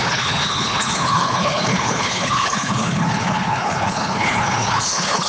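Basketball dribbling and bouncing on a gym court amid the steady din of a game in a large gym, with players and spectators calling out.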